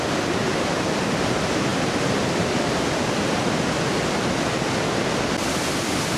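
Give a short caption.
Mountain river (the Großarler Ache) rushing and falling through a narrow rock gorge: a steady, dense rush of water.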